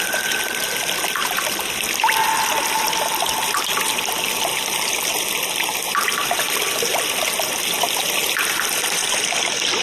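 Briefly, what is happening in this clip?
Melting ice in water.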